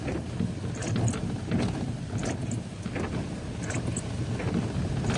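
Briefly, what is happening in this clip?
Car driving on a rough, wet dirt road heard from inside the cabin: a steady low road and engine rumble with scattered sharp ticks, from rain and grit hitting the car.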